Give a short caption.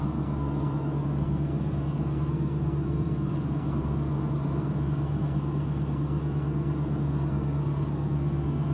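Tractor engine running steadily at working speed while pulling a round baler through hay windrows, heard from the operator's seat, with a thin steady whine above the engine drone.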